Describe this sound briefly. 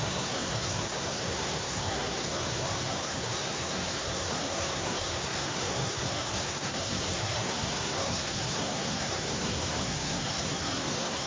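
Heavy monsoon downpour: a dense, steady, even hiss of rain pouring onto waterlogged ground.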